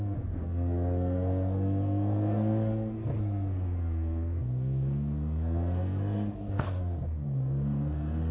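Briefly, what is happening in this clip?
Big-turbo Ford Focus ST engine and exhaust under way, the engine note climbing under throttle and dropping away several times as it is driven through the gears. A few sharp exhaust pops and crackles come through, from its stratified pop tune.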